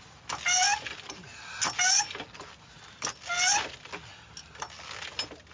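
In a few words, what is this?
floor jack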